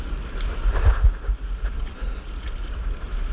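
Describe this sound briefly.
Wind buffeting the action camera's microphone over water washing and splashing around a stand-up paddleboard riding through waves.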